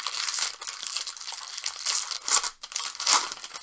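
Plastic wrapper of a Topps baseball-card jumbo pack crinkling and tearing as it is ripped open by hand, with a few sharper, louder rips in the second half.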